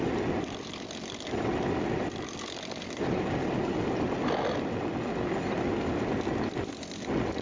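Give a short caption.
Wood lathe spinning a rough, bark-covered cherry branch while a gouge rough-turns it: an uneven cutting noise that comes and goes in short passes as the tool bites into the out-of-round wood, over the lathe's running.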